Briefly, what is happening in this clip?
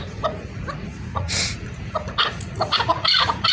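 Chukar partridge calling.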